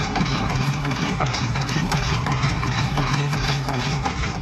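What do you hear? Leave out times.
Industrial sewing machine running steadily, topstitching around the edge of a vinyl pouch.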